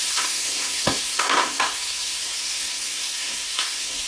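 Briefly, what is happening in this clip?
Green beans frying in butter and garlic in a skillet, sizzling steadily.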